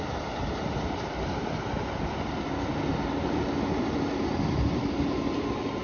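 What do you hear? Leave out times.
Semi truck driving: a loud, steady rumble with rattling and clatter from the truck in motion.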